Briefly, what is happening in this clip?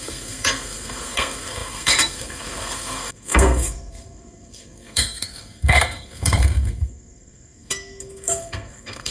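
Kitchen utensils clinking: a spoon taps against a glass mixing bowl over a steady background hiss.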